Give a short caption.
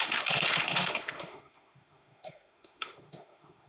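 Computer keyboard typing in three bursts.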